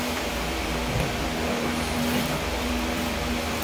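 Steady hiss and low hum of an electric fan running.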